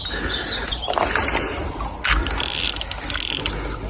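Fishing reel clicking irregularly while a hooked mirror carp is played, with a denser run of clicks from about two seconds in lasting over a second.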